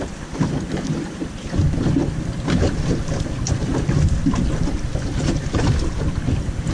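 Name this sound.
wind and water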